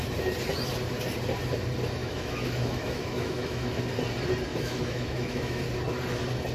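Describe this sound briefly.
Empty GDU iron-ore wagons of a long freight train rolling past: the steel wheels run on the rails with a steady rolling noise and low hum that holds without a break.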